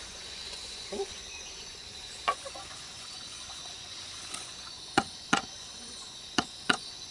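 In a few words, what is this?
knife chopping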